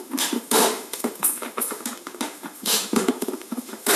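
Hard plastic drill case being handled: a string of plastic clicks and knocks, the loudest about three-quarters of a second in and another cluster near three seconds.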